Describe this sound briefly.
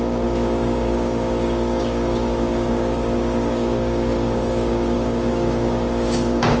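A steady mechanical hum made of several fixed tones.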